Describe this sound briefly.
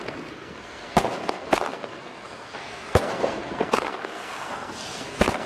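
Small Lesli 'Gold' consumer firework battery firing.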